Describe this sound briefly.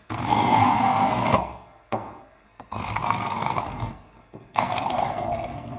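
Hand-held immersion blender chopping peeled tangerine segments in a glass jug.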